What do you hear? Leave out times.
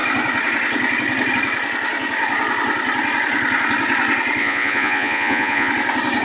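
Motorboat engine running steadily as the boat moves across open water.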